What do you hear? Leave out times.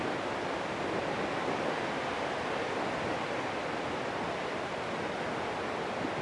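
The High Falls of the Genesee River, a large waterfall, rushing steadily.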